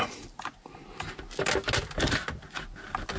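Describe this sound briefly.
Irregular clicks, taps and scrapes of fingers and a thin screwdriver working a plastic ignition switch into its slot on a Chevy Silverado steering column; the switch keeps going in crooked and jamming before it seats.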